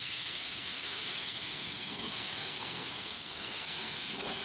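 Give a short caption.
Compressed-air gravity-feed spray gun spraying etch primer onto bare metal.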